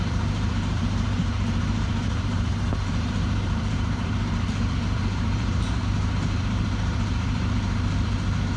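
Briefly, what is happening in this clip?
City bus engine idling steadily while the bus stands at a stop, heard from inside the cabin.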